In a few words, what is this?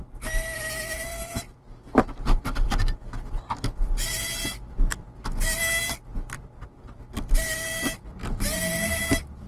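electric screwdriver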